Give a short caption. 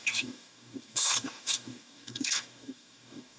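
Small scissors snipping words out of a sticker sheet in short, irregular cuts.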